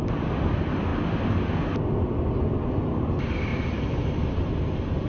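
A car driving along a road: a steady low rumble of road and wind noise that changes abruptly a few times where shots are cut together.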